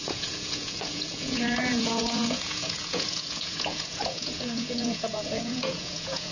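Minced garlic sizzling in hot olive oil in a stainless steel pan, with a steady frying hiss. A wooden spatula stirring it gives scattered clicks and scrapes against the pan.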